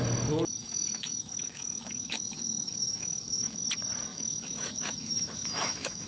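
Crickets chirping steadily in grass at night, with scattered light clicks of chopsticks and dishes. A low humming sound cuts off abruptly about half a second in.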